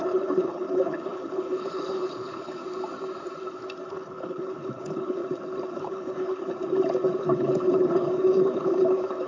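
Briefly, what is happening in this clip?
Muffled underwater sound recorded by a diver's camera in its housing: a steady, dull water rush that swells and fades.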